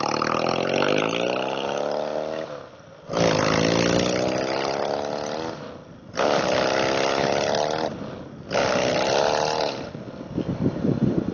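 Yamaha XS650 air-cooled parallel-twin motorcycle engine accelerating through the gears: four pulls that each rise in pitch, with short drops as the rider shifts, then easing off in the last couple of seconds. The rider says the foot clutch is slipping a little on the road and needs adjusting.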